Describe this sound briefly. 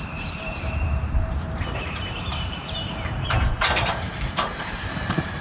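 Scattered metal knocks and clanks with some scraping as a steel sawmill track rail is shifted and set onto its steel base and bolts.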